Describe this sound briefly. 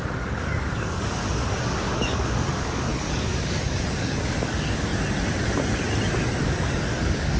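Water rushing steadily over a low stone weir in a river, a constant even wash of noise.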